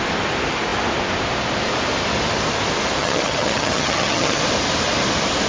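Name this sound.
waterfall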